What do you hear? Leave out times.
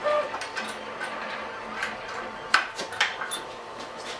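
Steel pipe clamps being fitted and tightened across a glued wooden bed frame.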